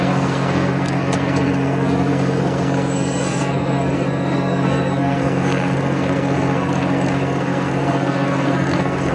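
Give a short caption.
Fishing boat's engine running steadily, a constant low drone with no change in pitch.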